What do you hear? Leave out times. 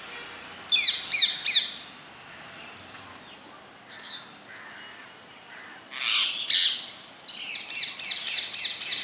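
Rose-ringed parakeets calling: harsh, shrill screeches in bursts.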